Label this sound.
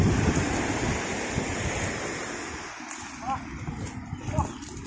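wind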